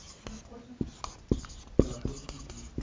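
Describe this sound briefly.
Marker pen drawing and writing on a whiteboard: faint, irregular taps and short strokes of the tip on the board.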